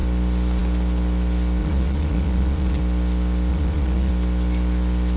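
Steady low electrical mains hum with a buzzy stack of overtones over faint hiss.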